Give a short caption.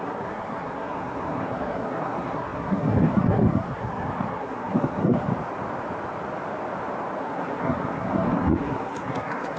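Boeing 747SP's four Pratt & Whitney JT9D turbofans running at takeoff thrust, heard from afar as a steady rushing noise as the jet starts its takeoff roll, with irregular low buffeting thumps of wind on the microphone.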